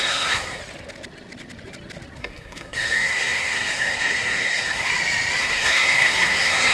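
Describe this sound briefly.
Handheld electric polishing machines running on a car's painted bonnet with a steady high whine.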